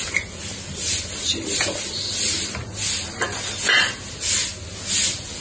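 Squeeze bottle of chilli sauce worked over a plastic bowl of paneer cubes: a series of soft squirting, rustling hisses about every half second to second as the sauce comes out, with one sharp click about three and a half seconds in.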